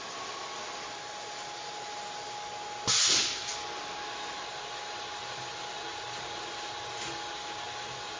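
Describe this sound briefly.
2011 H.H. Roberts TW40 4-axis CNC vertical machining center running: a steady hiss of coolant spray under a steady whine.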